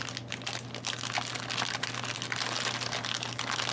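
Plastic wrapper of a packet of oat biscuits crinkling and crackling as it is worked open by hand with a folding knife, in a dense irregular run of crackles.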